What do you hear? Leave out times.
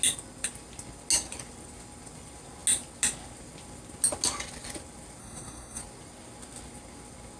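A metal fork clinking against a ceramic bowl while sardines are mixed with onion and pepper, with about a dozen sharp, irregular clinks.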